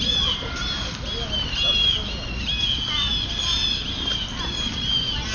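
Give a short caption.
Small birds chirping in a dense, continuous chorus: many short, high chirps overlapping one another, over a low background rumble.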